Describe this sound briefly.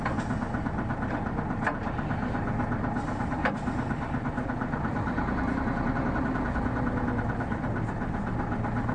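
Hino Blue Ribbon City Hybrid diesel-hybrid city bus heard from inside the cabin while driving: a steady engine and road rumble.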